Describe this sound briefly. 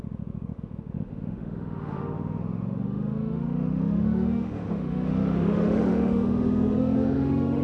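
Aprilia Tuono 660's parallel-twin engine heard from the rider's seat while riding, its pitch climbing under acceleration and dropping at each gear change.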